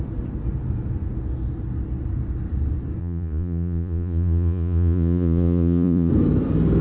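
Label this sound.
traffic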